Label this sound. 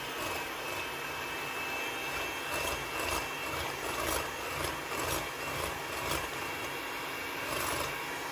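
hand mixer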